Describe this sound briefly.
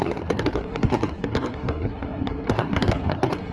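Aerial fireworks bursting in a dense, near-continuous barrage of bangs and crackles, one burst on top of the next.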